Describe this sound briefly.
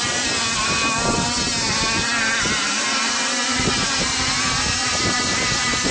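Small high-revving engines of radio-controlled outrigger and hydroplane racing boats running flat out, a high-pitched whine that rises and falls as the boats speed along and turn.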